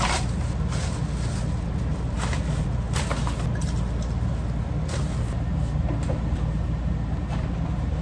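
Short rustles and handling noises from tidying up, with rubbish going into a black plastic trash bag and bedding being shaken out, over a steady low hum. The clearest rustles come a few times in the first five seconds.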